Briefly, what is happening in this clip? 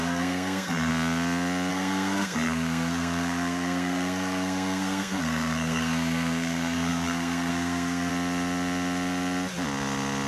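Motorcycle engine accelerating up through the gears: each rise in revs is cut by a brief dip at the shift, with stretches of steady cruising between.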